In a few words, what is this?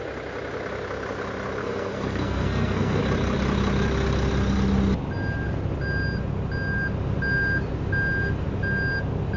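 reversing alarm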